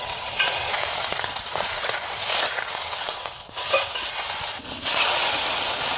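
Beef steak sizzling as it sears in fat in a hot cast iron pan, with a few short clinks of a fork and spoon turning it. The sizzle grows louder about five seconds in, as the meat is flipped onto its other side.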